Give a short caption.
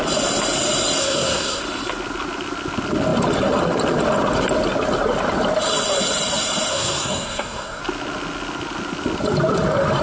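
A scuba diver breathing through an open-circuit regulator underwater.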